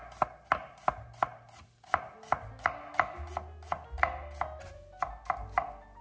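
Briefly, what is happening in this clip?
Chef's knife cutting a sweet white onion on a wooden end-grain cutting board. It starts with lighter slicing cuts.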